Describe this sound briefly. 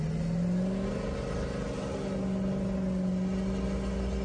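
Pickup truck engine heard from inside the cab while driving on a highway.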